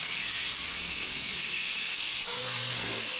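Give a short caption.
Suzuki Raider 150 Fi motorcycle's single-cylinder four-stroke engine running loudly through a gutted ('kalkal') exhaust with a big stainless elbow.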